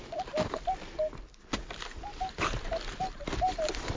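Minelab metal detector giving a string of short, mid-pitched target beeps, about a dozen at uneven spacing, as its coil sweeps back and forth over a buried target. Light clicks and rustles from the coil brushing through dry grass.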